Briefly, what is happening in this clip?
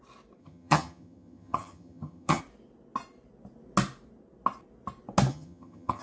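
Chef's knife chopping garlic cloves on a wooden cutting board.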